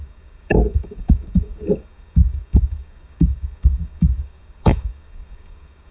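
Computer keyboard being typed on: a quick run of key clicks for about three and a half seconds, then one louder key strike about four and a half seconds in, the Enter key sending the typed password.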